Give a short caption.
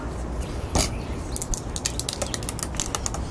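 Light, irregular clicks and taps from a wooden stingless-bee hive box being handled and turned over.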